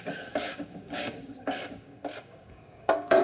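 Ratchet wrench with a socket extension tightening the trailer hitch's middle mounting bolt, clicking in strokes about every half second. A couple of sharper, louder knocks come near the end.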